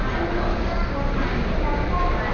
Kaohsiung International Airport, Taiwan - At the airport hall
At the airport hall
14 May 2014, ~09:00